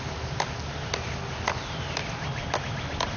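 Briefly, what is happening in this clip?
Field hockey stick tapping a ball in a forehand dribble.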